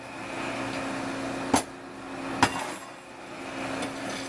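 Coal forge fire being worked with a steel fire shovel: two sharp metallic clinks a little under a second apart near the middle, over a steady hum and rushing noise.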